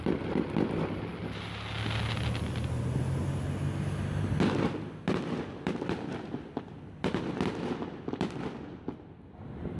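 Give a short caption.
Fireworks going off: clusters of sharp bangs and crackles, with quieter gaps between the volleys.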